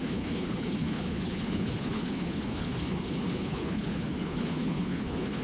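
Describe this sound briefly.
John Deere S790 combine running steadily while harvesting: a loud, even machine drone with a steady hum, as shelled corn streams from the grain-tank loading auger into the tank.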